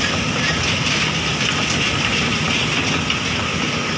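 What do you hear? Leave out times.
Sumitomo hydraulic crawler excavator's diesel engine running steadily under load as it swings its boom and drives off a lowboy trailer.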